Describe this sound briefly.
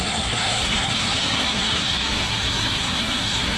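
Street traffic.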